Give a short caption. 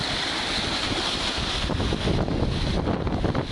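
Strong wind buffeting the microphone, with choppy river water splashing and lapping against ice-coated shore rocks.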